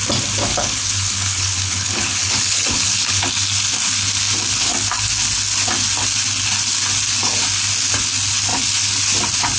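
Scrambled egg and celery stir-frying in a pan: a steady sizzling hiss, with scattered clicks and scrapes of a spatula tossing the food against the pan.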